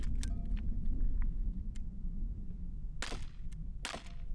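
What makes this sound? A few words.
air pistol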